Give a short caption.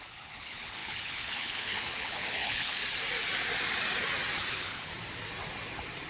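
Mark VII SoftTouch XT in-bay automatic car wash working over the car, heard from inside the cabin.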